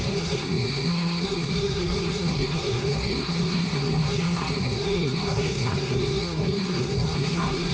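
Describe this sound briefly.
CNC engraving machine's spindle running steadily while its bit engraves lettering into aluminium composite panel (ACP): a loud, steady whine with several held tones over cutting noise.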